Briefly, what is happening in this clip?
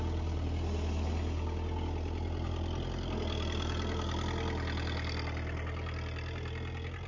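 Case 1845C skid steer's diesel engine running while its backhoe attachment works, the revs rising and falling.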